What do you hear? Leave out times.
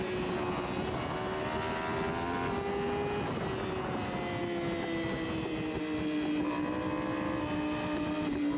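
Yamaha R6's inline-four engine at high revs, its pitch rising and falling as the throttle is worked through the bends.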